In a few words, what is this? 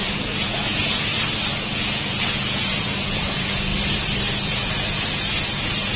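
car wash spray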